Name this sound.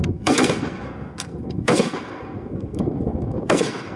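rifle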